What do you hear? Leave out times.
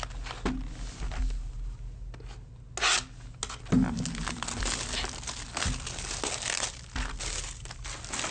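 Trading card packs being handled and their wrappers torn open and crinkled by hand, an irregular rustling with a few sharp knocks of cards and boxes.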